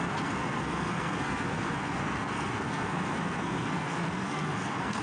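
Steady cabin noise of an Airbus A320 in flight: a constant rush of airflow and engine noise, with a couple of faint clicks near the end.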